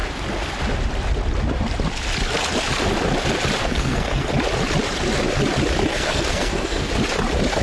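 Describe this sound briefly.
Sea water rushing and splashing at a boat's side, with heavy wind noise on the microphone.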